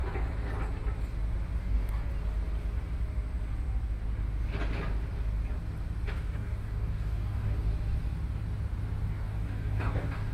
羅東林業文化園區, Yilan County - Beside the railway tracks
in the Park, the construction site noise, Trains traveling through
Yilan County, Taiwan